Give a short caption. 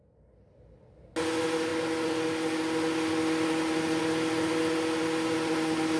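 Ninja blender motor blending a milk, banana and oat smoothie in a single-serve cup.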